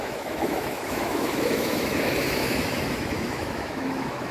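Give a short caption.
Road traffic going by on a wet street: cars and buses passing, their tyres hissing on the wet asphalt, swelling as each vehicle goes past, with some wind on the microphone.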